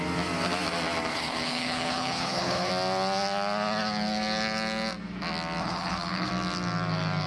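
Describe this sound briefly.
Motorcycle engines accelerating and slowing as the bikes ride through corners, the engine pitch repeatedly rising and falling. The sound jumps abruptly a few times.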